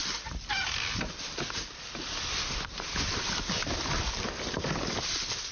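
Irregular rough noise, then near the end the sound cuts out and a steady 1 kHz beep tone plays for about half a second: a censor bleep over a swear word.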